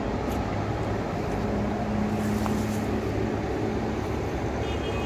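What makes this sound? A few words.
ambient noise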